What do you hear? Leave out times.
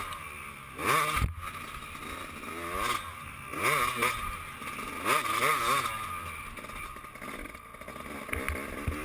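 Motocross bike's engine revving up and down over and over as the throttle is worked and gears are changed through corners and over jumps, heard from a camera mounted on the bike.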